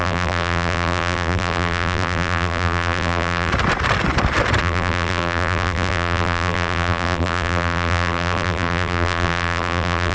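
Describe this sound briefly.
JR West 115 series electric train running at speed, heard from inside at an open window: a steady rush of wind and wheel-on-rail running noise.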